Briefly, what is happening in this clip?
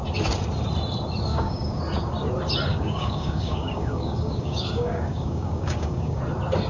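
A scrub-jay moving about on the ground.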